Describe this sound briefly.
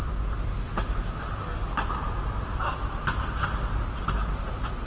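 Basketball bouncing on a hard indoor court floor, with irregularly spaced thuds.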